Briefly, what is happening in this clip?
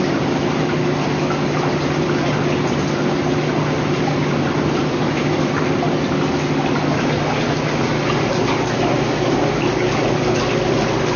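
Jacuzzi whirlpool tub running, its jets churning the water with a steady pump-motor hum under the rushing water.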